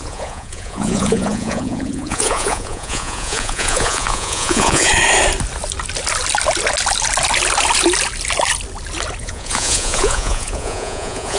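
Small splashes and sloshing of shallow lake water as a small largemouth bass is let go by hand at the shoreline and swims off, the loudest splash about four and a half seconds in, with scattered light knocks from handling.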